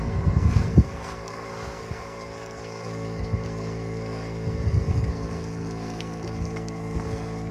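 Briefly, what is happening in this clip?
Small electric pump of a backpack water-fed pole system running with a steady hum, feeding water to the brush, over a faint hiss of water spray.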